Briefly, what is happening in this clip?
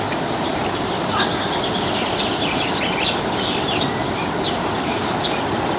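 Small birds chirping, with short high calls scattered irregularly throughout, over a steady hiss of outdoor background noise.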